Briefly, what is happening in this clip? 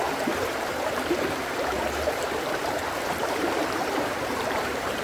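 Shallow mountain stream flowing steadily: an even rush of running water.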